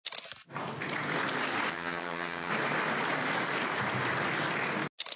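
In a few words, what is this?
applause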